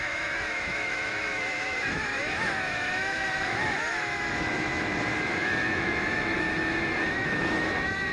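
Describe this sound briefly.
MJX X800 hexacopter's six motors and propellers whining in flight under the added weight of a keychain camera. The pitch wavers up and down as the throttle is worked.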